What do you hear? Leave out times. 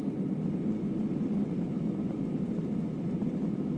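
Airbus A320 jet engines and rolling noise heard from inside the cabin as the airliner moves along the runway, a steady, loud, low engine noise that holds level throughout.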